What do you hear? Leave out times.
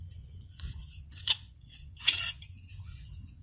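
A flat blade prying and scraping a copper-clad circuit board off the wooden bed of a CNC mill: scattered scrapes and sharp clicks.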